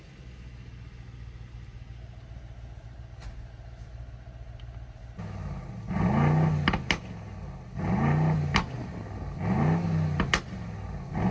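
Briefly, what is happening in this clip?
Brabus 800 Mercedes-AMG GLS 63's 4.0-litre twin-turbocharged V8 idling steadily.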